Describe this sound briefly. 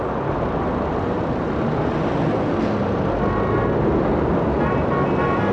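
Steady noise of heavy road traffic in a jam.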